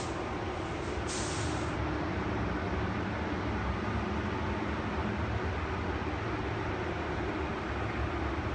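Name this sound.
spray gun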